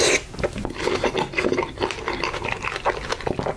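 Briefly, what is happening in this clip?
Close-up eating sounds: chewing and biting strawberries with whipped cream, with a metal fork clicking and scraping on the tray as each strawberry is speared. A few sharper clicks stand out among the steady crackle of chewing.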